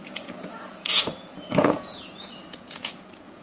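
Hands peeling raw cassava over a plastic basin: scattered crackles and rustles as the skin comes away, with a dull knock a little past one and a half seconds in.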